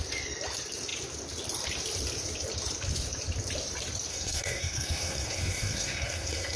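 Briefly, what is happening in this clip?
Rain dripping, faint and steady.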